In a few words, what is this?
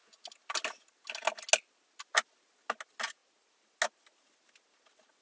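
sewing machine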